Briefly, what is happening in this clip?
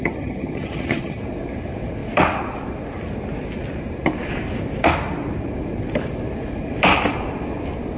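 A Bark River Bravo Crusader chopping knife strikes a dry, fallen log.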